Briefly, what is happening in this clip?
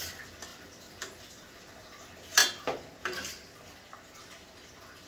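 Metal spoon clinking against a stainless steel pot as boiled carrots and potatoes are scooped out and dropped into a wooden bowl, a handful of sharp, irregular clinks with a brief ring.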